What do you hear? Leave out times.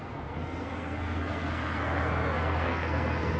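Road traffic: a motor vehicle passing close by.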